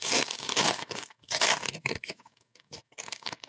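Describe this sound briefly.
Foil football trading card pack wrapper being torn open and crumpled by hand.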